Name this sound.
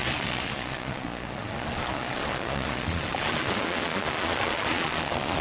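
ocean waves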